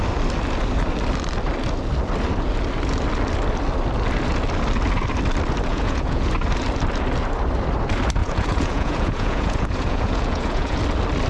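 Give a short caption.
Wind rushing over the microphone and mountain bike tyres rolling over loose gravel and slate on a downhill track.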